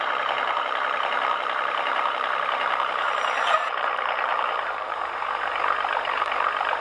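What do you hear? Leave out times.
A model railroad DCC sound decoder reproducing the Galloping Goose rail bus's gasoline engine running.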